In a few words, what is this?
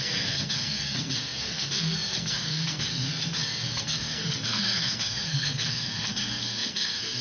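spray foam gun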